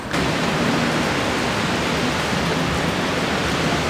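Loud steady rushing noise with a faint low hum underneath, cutting in suddenly about a third of a second in and then holding level.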